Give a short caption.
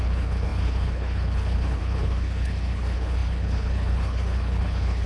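Steady low electrical hum of an electric hot-blade tire cutter switched on and heating, with a few faint clicks as it works the rubber tread.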